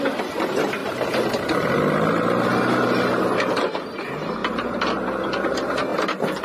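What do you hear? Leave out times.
JCB 3DX backhoe loader's four-cylinder diesel engine working under load, its pitch rising and falling as the front loader bucket pushes and lifts soil.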